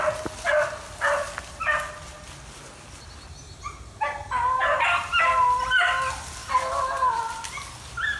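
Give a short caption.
Dogs barking and yelping in quick runs of short calls.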